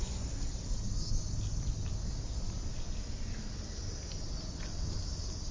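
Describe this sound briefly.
Cicadas buzzing in summer trees, over low wind and riding rumble on the microphone.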